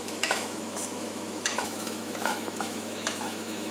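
Spatula scraping and tapping against a nonstick kadai while stirring sliced mushrooms and onions, about six irregular strokes, over a faint sizzle.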